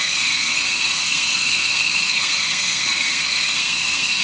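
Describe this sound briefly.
Brazing torch flame running with a steady rushing roar and a high whistle that briefly dips in pitch a few times, as it heats a copper refrigerant line to braze in an access fitting.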